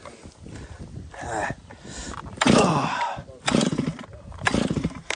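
Large chainsaw being started by hand: several short bursts about a second apart, each a cord pull with the engine firing briefly.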